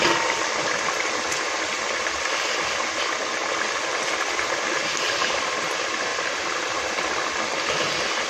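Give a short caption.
Chin chin dough pieces tipped from a tray into hot vegetable oil.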